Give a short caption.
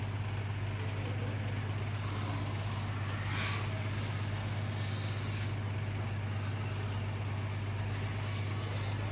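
Steady low drone of an idling truck engine.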